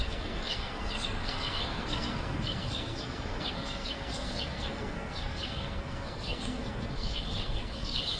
Del Buen Pastor Plaza, Donostia, Gipuzkoa, Espagne - Buen Pastor
Buen Pastor square
Captation ZOOM H6
Euskadi, España, 26 May 2022